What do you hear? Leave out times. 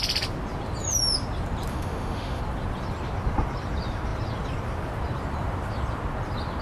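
Songbird calls.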